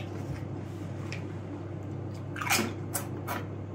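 A Doritos corn tortilla chip crunched while chewing: a quick run of quiet crunches about two and a half to three and a half seconds in, with faint room tone around them.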